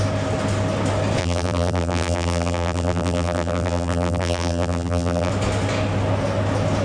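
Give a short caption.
Steady running noise inside a moving ED9M AC electric multiple unit car: a constant low hum with a steady higher tone above it, over even rolling noise, with a few faint clicks.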